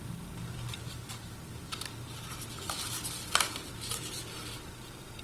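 Patterned paper being handled and pressed around a small paper cup: scattered light rustles and crinkles, one a little louder near the middle, over a low steady hum.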